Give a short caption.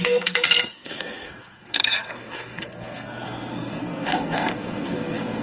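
A screwdriver clicking and scraping against metal at the fan pulley of a 1948 Silver King tractor's engine as it is levered to turn the engine over by hand.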